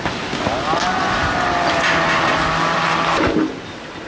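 A farm animal's single long call, lasting about three seconds and starting under a second in. A couple of knife cuts on a wooden cutting board sound over it.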